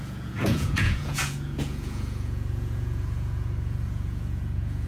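A few sharp knocks and clicks from an interior door being handled and shut, the loudest about a second in, followed by a steady low hum.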